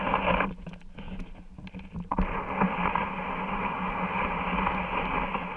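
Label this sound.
static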